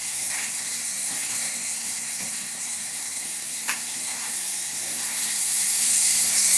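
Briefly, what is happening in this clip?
LMS Royal Scot class 4-6-0 steam locomotive 46115 Scots Guardsman pulling away from a stand, steam hissing from its open cylinder drain cocks.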